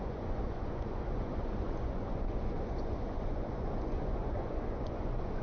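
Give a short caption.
Steady rushing of turbulent water released from a dam, with a low wind rumble on the microphone and a few faint clicks.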